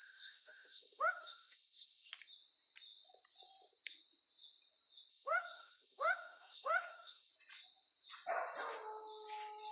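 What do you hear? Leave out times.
Steady, pulsing drone of insects.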